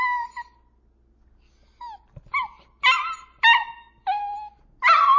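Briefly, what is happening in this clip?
A dog howling.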